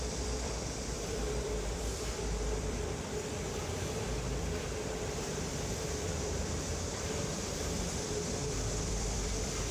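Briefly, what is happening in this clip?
Steady machinery noise of a running hardboard (greyboard) production line.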